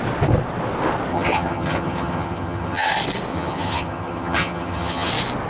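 Small river-rock pebbles clicking and rattling as they are handled and poured into and out of a plastic scoop, in scattered short bursts. The loudest comes about two and a half seconds in.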